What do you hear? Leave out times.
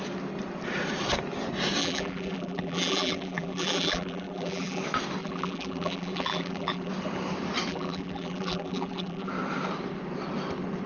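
Swiss-made #3-sweep, 25 mm carving gouge pushed by hand through a hard wooden carving blank.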